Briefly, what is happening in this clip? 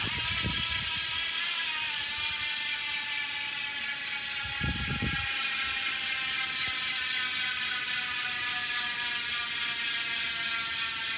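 Profile Elite rear hub freewheeling with the wheel spun in a repair stand: a loud, steady ratchet buzz whose pitch slowly falls as the wheel slows.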